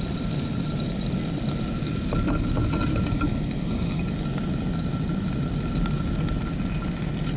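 Camp cookstove burner running under a frying pan: a steady low rush, with a few small clicks and one sharper knock about two seconds in.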